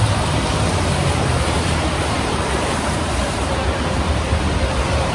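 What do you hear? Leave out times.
Steady low rumble and hiss of a vehicle on the move: road and engine noise.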